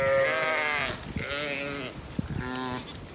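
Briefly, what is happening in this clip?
Zwartbles ewes and lambs bleating, about ten wavering calls one after another, some high and some deeper.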